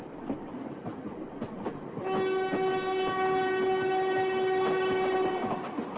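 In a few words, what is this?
train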